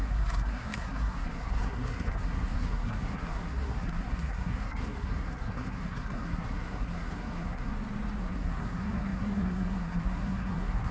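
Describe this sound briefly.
Steady low rumble inside a car's cabin.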